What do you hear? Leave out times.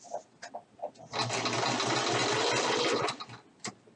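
Sewing machine stitching a buttonhole in several short runs, stopping and starting, with scattered clicks and taps between the runs.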